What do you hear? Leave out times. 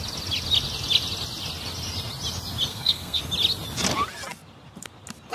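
Outdoor ambience: small birds chirping in quick runs over a steady low background rumble.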